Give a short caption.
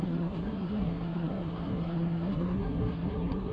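Harbourside city ambience: a steady low mechanical hum over a continuous rumble of distant traffic.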